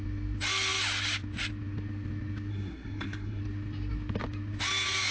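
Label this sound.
cordless drill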